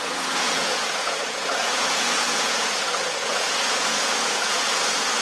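Electric jigsaw cutting through a 5 mm wooden board, running steadily as the blade saws along the cut.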